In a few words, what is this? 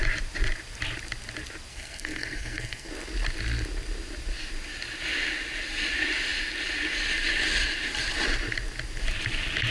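snow sliding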